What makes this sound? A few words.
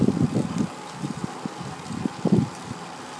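wind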